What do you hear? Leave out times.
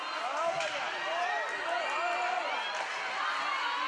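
Ice hockey game sound in a rink: many spectators and players shouting and calling over one another, with scattered sharp clacks from sticks and puck against the ice and boards.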